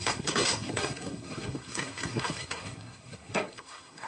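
Paper wrapping and a plastic mailer bag rustling and crinkling as packed items are unwrapped by hand, busiest in the first second or so and tapering off.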